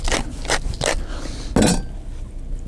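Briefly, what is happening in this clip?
Hand pepper mill grinding peppercorns.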